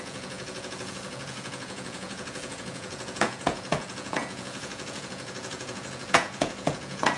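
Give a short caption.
A round metal wrapper cutter knocking on a floured counter as gyoza wrappers are stamped out of a sheet of dough: three quick runs of four or five taps, over a steady low hum.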